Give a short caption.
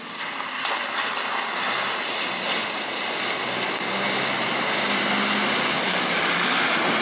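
Nissan Patrol 4WD pushing through a deep, water-filled mud rut: its engine runs under the rush and splash of churned muddy water.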